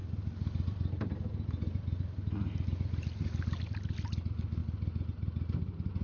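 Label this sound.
gunshot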